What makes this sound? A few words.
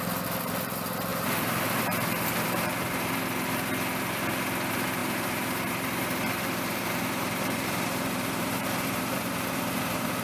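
small engine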